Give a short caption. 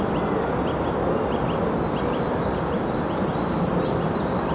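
Ducks quacking on a park lake over a steady rustle of wind in the trees, with small birds chirping faintly in the background.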